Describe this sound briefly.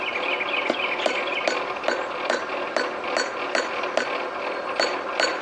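Hand hammer striking red-hot high-carbon steel on a railroad-track anvil, forging the tip of a lathe side tool.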